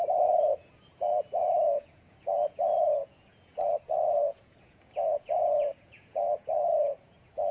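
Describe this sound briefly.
Spotted dove giving its bow-coo ('gù').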